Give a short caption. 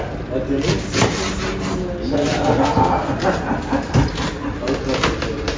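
Knife slicing leeks on a plastic cutting board.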